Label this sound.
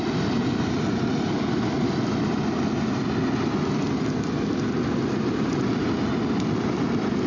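flamethrower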